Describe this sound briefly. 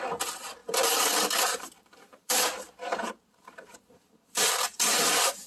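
Snow shovel scraping and scooping snow off wooden steps.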